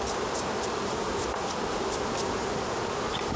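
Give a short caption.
Carniolan honeybees buzzing steadily around an open hive.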